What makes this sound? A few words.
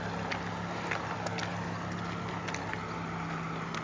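boat engine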